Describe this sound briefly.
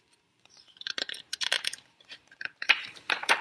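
Paper pages of a picture book being turned and smoothed by hand: a run of soft, uneven rustles and crackles.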